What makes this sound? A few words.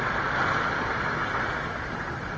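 waves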